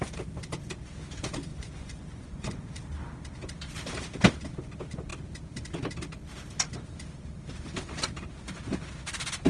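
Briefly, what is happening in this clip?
Scattered sharp clicks and knocks of hands handling a bicycle and cleaning supplies while it is wiped down, over a faint steady low hum.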